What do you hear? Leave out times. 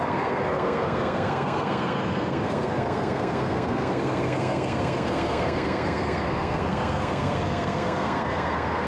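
Steady outdoor road-traffic noise.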